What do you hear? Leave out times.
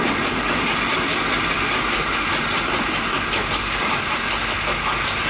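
Steam locomotive hauling a passenger train: a fast clatter of wheels over rail joints and exhaust beats, with steam hiss.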